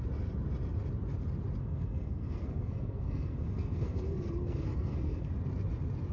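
Steady low rumble inside a car's cabin, the noise of the car running.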